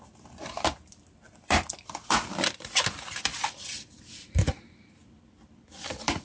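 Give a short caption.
Plastic DVD cases being handled: crinkling and rustling with sharp clicks and knocks, in several bursts separated by short silent gaps.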